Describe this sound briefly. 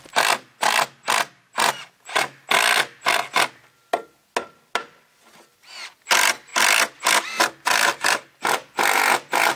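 Carpentry on a lumber coop platform frame.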